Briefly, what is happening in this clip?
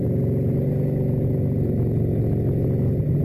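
Dirt-track race car's engine heard from on board, running loud, its pitch rising and falling with the throttle.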